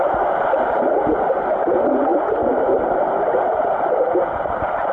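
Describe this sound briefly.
Steady, muffled rush of water recorded underwater, an even wash with no distinct events.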